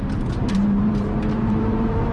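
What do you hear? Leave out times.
BMW E46 engine heard from inside the cabin under hard track driving.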